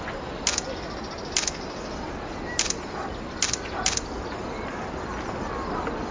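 Smartphone camera shutter clicking six times at uneven intervals, about a second apart, stopping about four seconds in, over a faint steady background.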